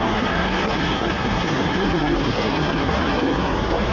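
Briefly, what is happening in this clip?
V/Line VLocity diesel multiple unit passing and moving away along the track: a steady, loud drone of diesel engines mixed with wheel noise on the rails.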